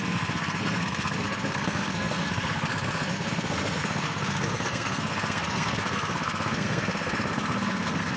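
Small engine driving a sugarcane juice press, running steadily with a fast, even chugging pulse.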